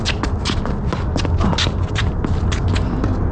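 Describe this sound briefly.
Tennis play on court.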